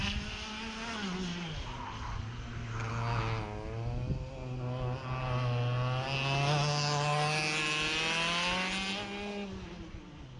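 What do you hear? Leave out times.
Racing kart engines running on a track out of sight: the engine note climbs as they accelerate and drops sharply as they brake for the corners, again and again.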